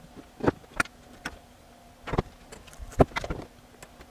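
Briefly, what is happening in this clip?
Hand-assembly noises on a workbench.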